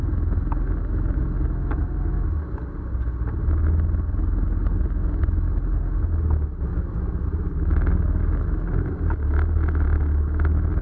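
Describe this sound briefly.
ATV engine running steadily at trail speed over a rough dirt trail, its level rising and falling gently with the throttle, with a few knocks and rattles from bumps.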